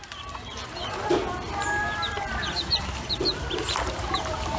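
A group of ducklings peeping: many short, high chirps overlapping, several a second, with a few longer held notes. A single sharp click about four seconds in.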